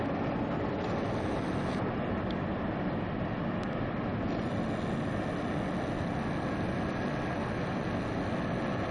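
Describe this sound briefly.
Steady roar of the American Falls at Niagara, an even rushing noise.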